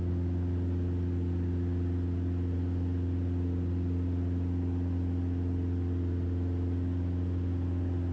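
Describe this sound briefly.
1966 Mooney M20E's four-cylinder Lycoming engine and propeller droning steadily in the cabin in flight, a low, even hum at constant power.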